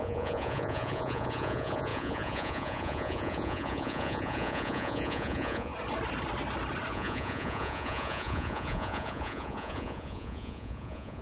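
Large belt-driven electric chaff cutter running: a steady mechanical clatter with many fast clicks over a motor hum.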